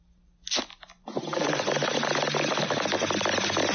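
A short scratchy click about a second in, then a dense, fine crackling that slowly grows louder, with a faint low hum beneath it.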